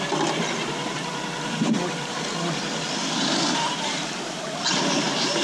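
Small radio-controlled crawler truck's electric motor and drivetrain running with a faint steady whir, with a few sharp clicks and a low thump about one and a half seconds in as the truck works over wet rock.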